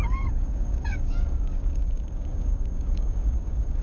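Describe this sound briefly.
Steady low rumble of a vehicle driving, heard from inside the cabin.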